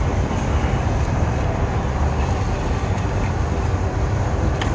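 Steady low rumble with an even hiss of outdoor noise, and one faint click near the end.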